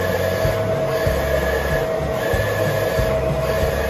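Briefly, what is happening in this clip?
Roland 64-inch wide-format printer-cutter printing vinyl decals.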